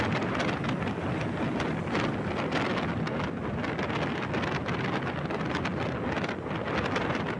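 Steady, loud wind rush on the microphone of a scooter ridden at about 60 km/h, with the road and engine noise of the ride mixed in beneath it.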